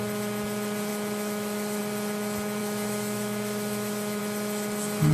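Steady electrical mains hum with a buzzing stack of overtones and nothing else over it. Near the end a short, louder low tone sounds for about half a second.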